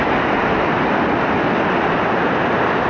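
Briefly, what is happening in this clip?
Small Baltic Sea waves breaking and washing onto a sandy, stony shore in a steady surf wash, with wind buffeting the microphone now and then.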